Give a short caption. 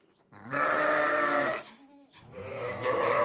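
Sheep bleating: six separate bleats with a quavering pitch and short pauses between them. The third bleat is the longest and the fifth the loudest.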